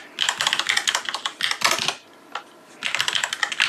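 Typing on a computer keyboard: quick runs of keystrokes, with a pause of about a second in the middle.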